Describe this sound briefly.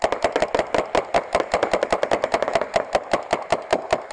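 Paintball marker firing: a couple of single shots.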